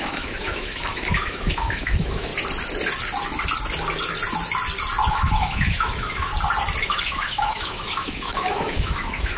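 Water trickling in a concrete valve chamber, an uneven patter, with one sharp click near the end.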